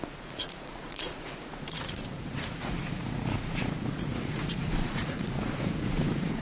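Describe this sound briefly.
Scattered light clicks, scrapes and rustles of a young cat playing with a feather toy on a carpeted cat tree, with a few sharper knocks.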